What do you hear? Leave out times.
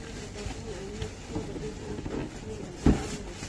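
Packing material and cardboard rustling and knocking as parts of a garment steamer are pulled from its box.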